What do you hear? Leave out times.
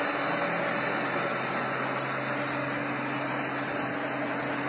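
Diesel engines of a road-surfacing machine and its dump truck running steadily, a constant low hum under a broad mechanical rumble.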